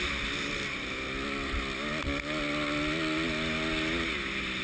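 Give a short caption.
Motocross bike engine under hard riding, its revs rising and falling again and again, with a rush of noise over it and a few sharp knocks.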